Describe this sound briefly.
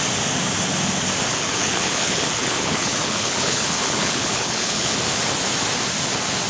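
CNC metal-cutting machine cutting sheet steel.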